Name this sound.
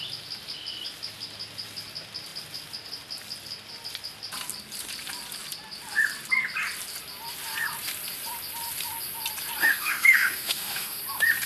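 hands on sand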